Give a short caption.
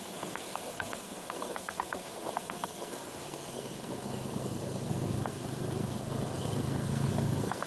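Steady hiss of wind and road noise from a ride on a small motorbike, broken by many short sharp clicks and rattles.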